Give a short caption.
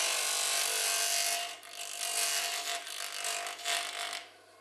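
VEB Galvanotechnik double-ended bench grinder running with a steady motor hum, a workpiece pressed to the wheel in three long spells of grinding, the first broken up into several short touches, with pauses in which only the motor hums.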